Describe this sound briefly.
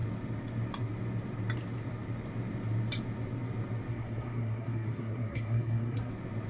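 Prawn cracker deep-frying in hot oil in a steel wok: continuous sizzling, with a handful of sharp clicks scattered through it, over a steady low hum.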